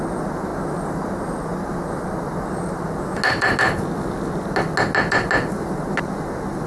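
Wooden dowel rapping a pattern set in a sand-mould half, loosening it for drawing: three quick sharp taps a little over halfway through, then five more in quick succession a second later and a last faint one. A steady low hum runs underneath.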